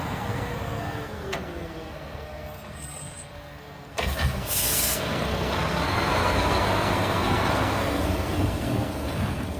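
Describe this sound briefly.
Garbage truck's diesel engine running with a hydraulic whine that rises and falls as its automated side-loading arm lifts, dumps and sets down recycling carts, with sharp clunks of the carts.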